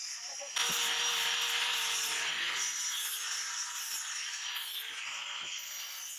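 Angle grinder with an abrasive disc grinding a leaf-spring steel knife blade. The motor runs lightly at first, the loud grinding hiss starts about a second in as the disc bites the steel, holds steady, and dies away near the end.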